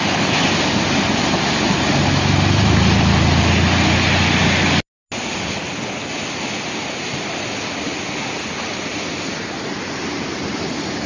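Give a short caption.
Rain and rainwater runoff rushing along a wet paved road and its roadside verge, a loud steady hiss.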